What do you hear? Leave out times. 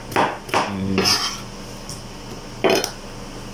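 Kitchen knife cutting a raw potato into sticks on a plastic cutting board.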